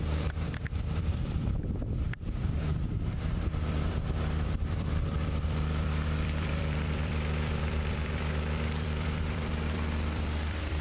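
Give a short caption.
The Kubota diesel engine of a trailer-mounted Alkota hot-water pressure washer runs with a steady low hum, under the hiss of high-pressure water spraying onto paving.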